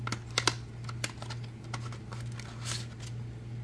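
A small cardboard box being opened by hand and a clear plastic clamshell tray pulled out of it: scattered light clicks and a short rustle of cardboard and plastic, over a steady low hum.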